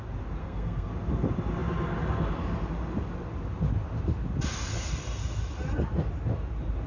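Passenger train running along the track, heard at an open window: a steady low rumble with scattered clacks of wheels over rail joints. A train passes close by on the next track, and just past halfway a sharp rush of hissing air lasts about a second and a half.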